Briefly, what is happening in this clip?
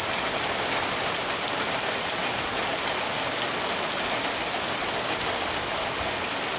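Heavy rain pouring down onto asphalt.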